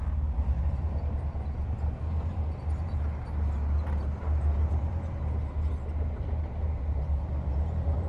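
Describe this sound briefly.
Heavy diesel earthmoving machinery running steadily, a deep engine drone with a few brief knocks.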